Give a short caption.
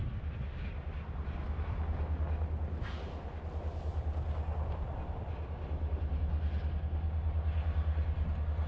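Canadian Pacific Holiday Train passing close by.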